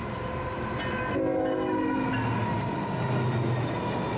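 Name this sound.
freight train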